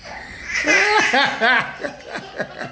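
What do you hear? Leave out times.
A young child laughing heartily in quick repeated bursts.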